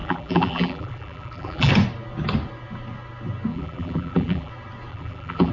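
Scattered small metal clicks and knocks as locating bolts and a stepper-motor mounting plate are handled and fitted by hand, with one louder clack about two seconds in, over a steady low hum.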